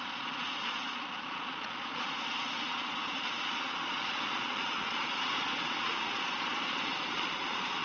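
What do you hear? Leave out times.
John Deere 6R 185 tractor and Claas Quadrant large square baler running while baling straw. A steady, dense machinery noise that grows louder as the outfit draws near.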